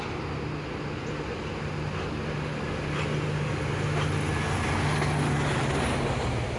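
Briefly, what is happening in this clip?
EXO commuter train approaching and passing underneath.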